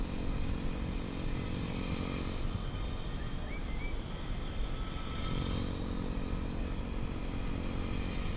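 Blade 130X RC helicopter's electric motor and rotor blades buzzing in flight: a steady whine that shifts in pitch a few times, over a low rumble.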